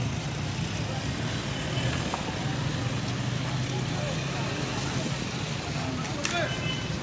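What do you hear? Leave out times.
Street noise.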